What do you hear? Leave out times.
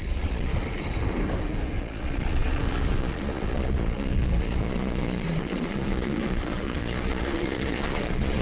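Mountain bike riding down a steep, rough dirt trail.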